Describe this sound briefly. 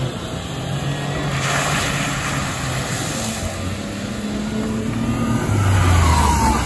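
Honda Acty mini trucks driving hard on grass, their small engines revving up and down.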